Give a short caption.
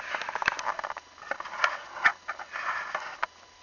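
Handling noise from a handheld camera being moved and adjusted.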